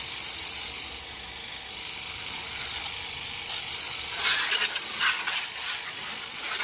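A motor or engine running steadily with a fast low pulse, joined by bursts of hissing noise about four to six seconds in.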